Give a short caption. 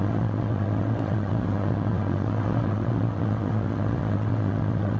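Car cruising at expressway speed, heard from inside the cabin: steady tyre and road noise with a constant low drone.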